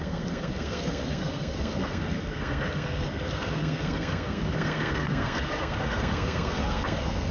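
Jet ski engine running at speed, a steady drone under a broad rush of wind and water spray. Near the end the high hiss drops away suddenly.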